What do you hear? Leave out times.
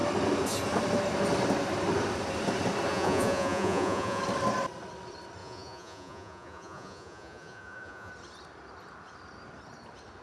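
Adelaide Metro 4000-class electric train passing close by at speed.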